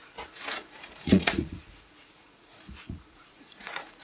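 Cloth rustling and swishing as punch needle foundation fabric is spread over a gripper strip frame, with a louder swish and soft bump about one and a half seconds in, then a few light taps.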